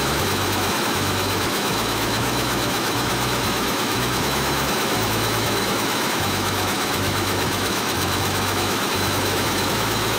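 Richpeace computerized multi-head quilting machine running and stitching, a loud, steady mechanical din.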